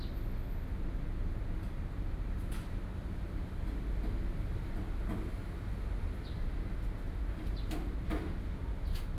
Taipei City, Taiwan - Construction beat sound
Construction beat sound, Sony PCM D50 + Soundman OKM II